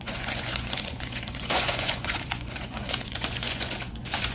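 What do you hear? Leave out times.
Plastic wrapper of ready-to-bake chocolate chip cookie dough crinkling and crackling in irregular bursts as it is handled and pulled at to get it open.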